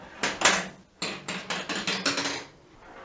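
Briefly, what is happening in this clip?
A marble running down a Makeway magnetic marble run, rolling along the rails and clacking through the plastic track pieces. It makes an uneven string of sharp knocks with short rattling rolls between them.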